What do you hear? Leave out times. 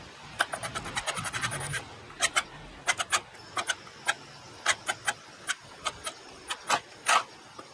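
Countersunk screw being driven into a wooden leg rail with a hex driver bit, heard as sharp clicks.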